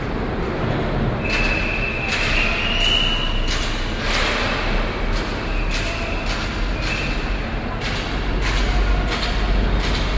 臺中火車站, Taichung City - In the station platform
In the station platform, Traffic sound, Construction sound
Taichung City, Taiwan